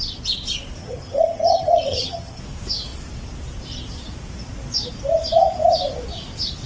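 Small birds chirping over and over, with a dove cooing twice: one phrase about a second in and another about five seconds in.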